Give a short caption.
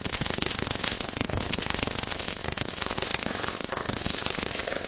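Loud, steady hiss-like noise with no clear shape, masking everything else: the recording's sound is of poor quality.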